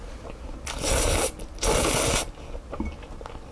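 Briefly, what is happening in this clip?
Slurping of stir-fried instant noodles sucked up off chopsticks.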